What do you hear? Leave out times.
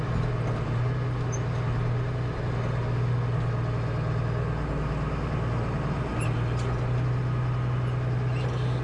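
John Deere tractor's diesel engine running steadily under load, working with a pull-type forage harvester chopping alfalfa.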